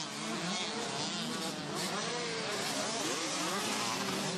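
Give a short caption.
Several motocross bikes racing past, their engines revving up and down in overlapping rising and falling whines as the riders open and close the throttle and shift.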